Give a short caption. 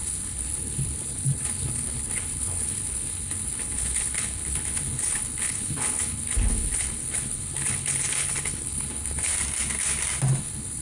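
Angstrom Valk 3 Elite M magnetic speedcube being turned fast: a few light clicks.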